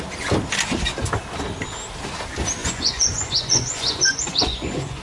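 A bird calling a quick run of about eight short, high, repeated notes about two and a half seconds in, over scattered sharp clicks and a faint low rumble.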